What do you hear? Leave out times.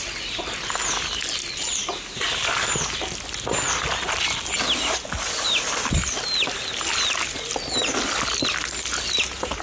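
Wet squelching and slapping of bare hands mixing raw goat meat with yogurt and spices in a large steel platter, in irregular handfuls.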